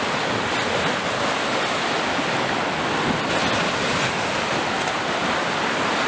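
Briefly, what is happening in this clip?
Steady ocean-wave ambience, an even wash of surf noise that fades in over the first moment and holds.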